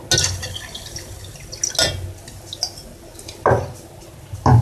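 Four faint, sharp taps, spaced a second or more apart, with the loudest about two seconds in.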